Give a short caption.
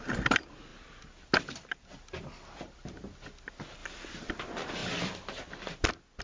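Camera handling noise: a string of sharp knocks and clicks with scraping and rustling in between, as the camera is moved and set down in a new spot, cloth brushing against it at times.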